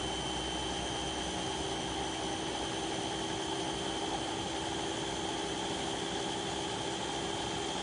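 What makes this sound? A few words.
blender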